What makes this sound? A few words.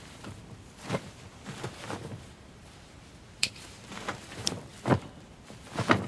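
knocks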